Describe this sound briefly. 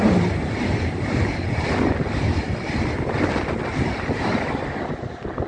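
Deutsche Bahn ICE 4 electric high-speed train passing close by at speed without stopping: a loud, steady rush of air and wheels on rails, with wind buffeting the microphone.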